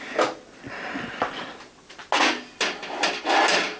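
The side panel of a Dell Precision 7810 workstation tower being unlatched and lifted off. A few light clicks come first, then a louder scraping clunk a little over two seconds in as the panel comes free, then more short knocks and a brief scrape.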